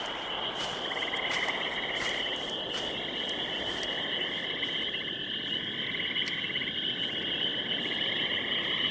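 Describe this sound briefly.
Outdoor nature ambience: a steady high chirring chorus of insects.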